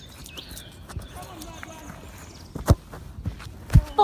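Two short, sharp thumps about a second apart in the last second and a half, with faint bird chirps in the first second.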